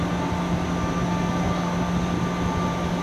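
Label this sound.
metro train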